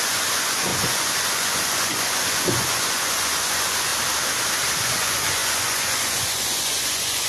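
Waterfall pouring down a rock canyon wall: a steady, even rush of falling water.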